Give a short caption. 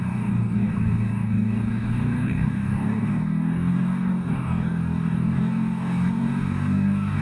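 KTM 1290 Super Duke GT's V-twin engine under hard riding on track: its pitch climbs as it accelerates and falls when it shifts or slows.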